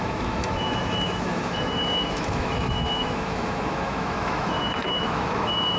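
Smoke alarm sounding its temporal-three pattern: three high, steady beeps about a second apart, then a pause, repeating. It is signalling smoke from the room fire. A steady low rumble runs underneath, with one sharp click a little before five seconds in.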